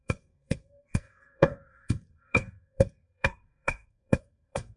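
Stone pestle pounding roasted dry red chillies and salt in a black stone mortar (rolu): steady, evenly spaced knocks of stone on stone, about two strikes a second.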